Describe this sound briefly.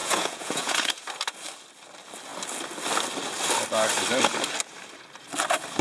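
Plastic wrap, cardboard and packing paper crinkling and rustling in irregular bursts as gloved hands dig through and shift trash, with quieter gaps between handfuls.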